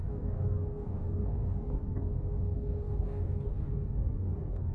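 Motor vehicle running: a loud, steady low rumble with a faint, steady whine held through it.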